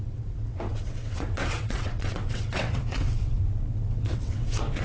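Tarot cards being shuffled by hand: an irregular patter of soft card slaps and clicks that pauses briefly about two-thirds of the way through, over a low steady hum.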